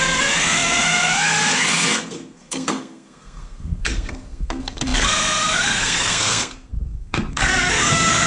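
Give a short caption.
Cordless power tool spinning cylinder head bolts out of a PSA EB three-cylinder engine through a socket on an extension.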